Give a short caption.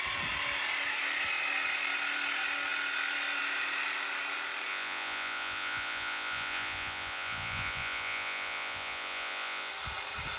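Corded electric angle grinder running and grinding into a metal exhaust pipe clamped in a vise, a steady motor whine under a harsh hiss.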